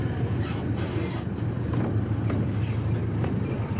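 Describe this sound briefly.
Theme-park safari train running along its track: a steady low engine hum and rumble, with two brief hisses.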